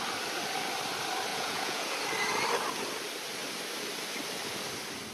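Steady rush of falling water from a water-wall fountain and rain, with splashing and a faint electric motor whine from an RC Baja Bug driving through standing water; the whine briefly rises and falls in pitch about halfway through. The sound cuts off suddenly near the end.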